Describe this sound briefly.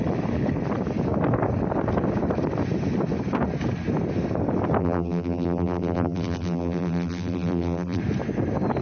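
Wind buffeting the microphone.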